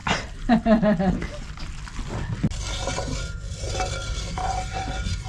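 A roux being stirred in a pot, the spoon scraping over a steady faint sizzle.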